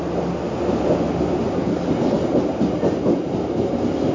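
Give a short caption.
Diesel locomotive hauling a passenger train straight through at speed without stopping: engine rumble and steel wheels clattering over the rails.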